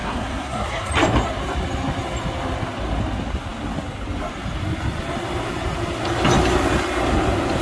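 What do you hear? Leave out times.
Caterpillar E120B excavator working, its diesel engine running steadily under load, with three sharp clanks spread through the stretch.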